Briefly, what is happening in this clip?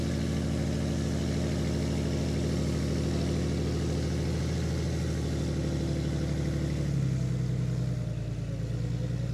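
Pickup truck engine running steadily under load while the truck is winched out of soft ground, its pitch stepping up and down several times.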